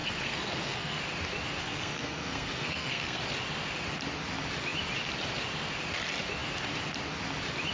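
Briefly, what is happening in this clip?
Outdoor forest ambience.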